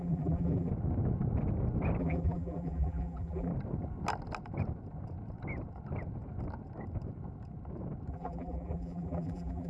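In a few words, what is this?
tricycle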